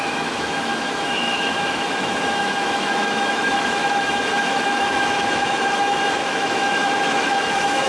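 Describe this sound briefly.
JR East E2 series Shinkansen train pulling out of the platform: a steady electric whine.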